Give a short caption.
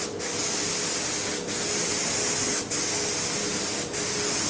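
Gravity-feed HVLP spray gun spraying polyester primer: a loud air hiss in long bursts as the trigger is held for each pass.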